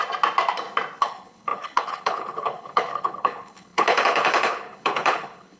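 Chopped garlic sizzling and crackling in hot fat in a nonstick frying pan, stirred and scraped with a wooden spatula. The crackle comes and goes in bursts.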